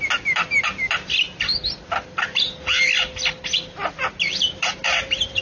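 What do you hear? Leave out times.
Javan myna singing.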